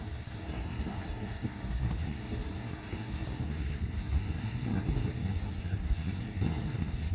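Beehive Geyser erupting at full height: its water column rushing and hissing steadily, heaviest in the low end and swelling slightly louder as it goes.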